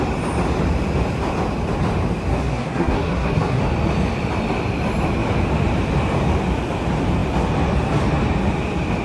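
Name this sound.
monorail train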